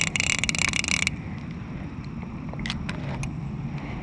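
Fly reel's clicker ratcheting in a fast, buzzing run as the spool spins, cutting off abruptly after about a second, followed by a couple of faint single clicks.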